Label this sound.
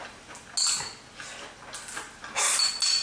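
chopsticks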